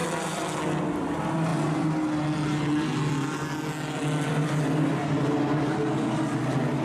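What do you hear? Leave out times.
Several compact tuner-class race cars running in a pack on a dirt oval, their engines revving up and down together as they lap.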